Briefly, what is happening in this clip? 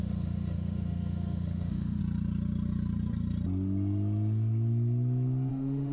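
A 2019 Honda Civic Type R's turbocharged 2.0-litre four-cylinder runs with its exhaust dumping straight out of a catless downpipe, the rest of the exhaust removed.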